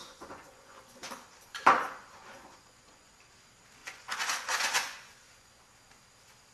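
Vital-signs equipment being handled: a few light clicks, then a sharp knock about one and a half seconds in, followed by a rustling, rasping noise lasting about a second.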